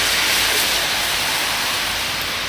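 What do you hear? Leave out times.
Steady hiss and patter of wet snow and sleet falling on the street and parked cars.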